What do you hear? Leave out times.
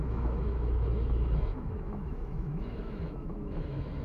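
Car cabin noise while driving: a steady low engine and tyre rumble, heard from inside the car.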